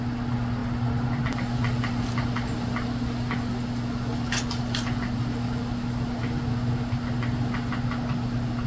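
Steady low mechanical hum, like a motor or fan running, with faint scattered ticks and two sharper clicks about four and a half seconds in.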